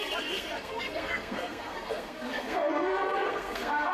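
Many young girls' voices chattering at once, overlapping without clear words; a louder voice cuts in near the end.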